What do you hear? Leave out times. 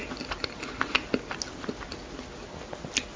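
Close-miked ASMR chewing of a small crunchy chocolate-chip cookie, with many irregular sharp crunches and mouth clicks.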